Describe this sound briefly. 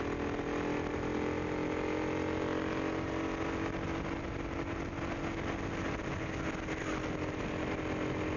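Racing go-kart engine at full throttle, heard from on board, its pitch climbing slowly along a straight.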